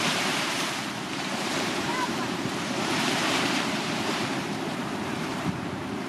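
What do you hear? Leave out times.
Small waves breaking and washing up a sandy beach.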